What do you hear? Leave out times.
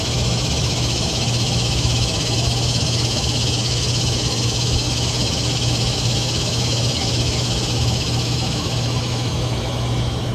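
Cicada buzzing.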